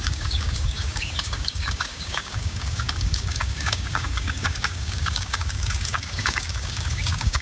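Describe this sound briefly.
A flock of wild turkeys calling with short clucks and purrs, over many small scattered clicks and a steady low rumble.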